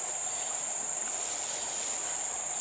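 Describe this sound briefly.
Crickets trilling in a steady, high-pitched chorus.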